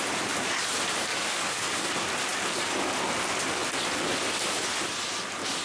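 Steady, even hissing background noise with no distinct events.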